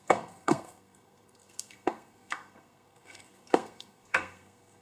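Rava dosa batter being beaten by hand in a plastic bowl: wet slapping strokes, two quick ones at the start, then four more spaced out.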